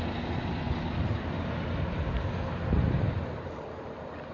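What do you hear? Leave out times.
Scania R 560's 15.6-litre V8 diesel idling steadily, with an even hum.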